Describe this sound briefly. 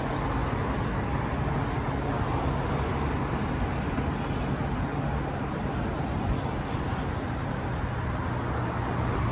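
Motor vehicle running in road traffic: a steady low engine hum with road noise.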